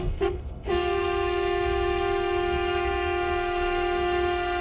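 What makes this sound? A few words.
vehicle horn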